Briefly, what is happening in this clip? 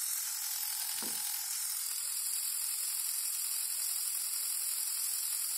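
A 150-watt, 48-volt geared DC motor running steadily on a 24-volt supply, at about half its rated speed: an even, hiss-like whir with a faint steady tone.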